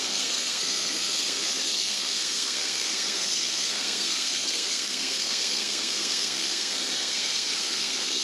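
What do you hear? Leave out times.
Twin turboprop engines of an Embraer EMB-120 Brasilia running as it taxis, a steady high hissing whine.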